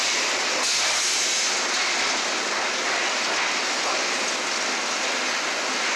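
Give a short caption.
Sawmill machinery running: a loud, steady din without a clear pitch, from the chain conveyors and mill equipment moving logs along the saw line.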